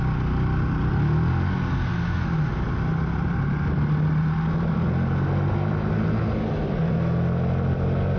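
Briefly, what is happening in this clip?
Archive AM60 125cc single-cylinder motorcycle engine under way. Its revs repeatedly rise and drop back as it goes through the gears.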